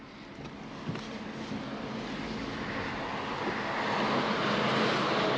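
BMW 220d F44's four-cylinder diesel engine and road noise heard inside the cabin as the car pulls away and accelerates, the sound rising steadily in level and then dropping suddenly near the end.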